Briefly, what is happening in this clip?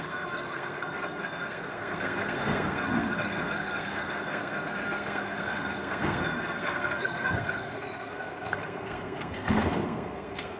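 Metal spinning machine forming a steel V-groove pulley, running with a steady high squeal from the turning workpiece and tooling over the rush of coolant spray.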